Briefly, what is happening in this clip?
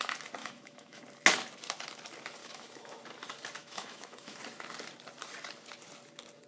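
Plastic poly mailer crinkling and rustling as it is handled and pulled open by hand.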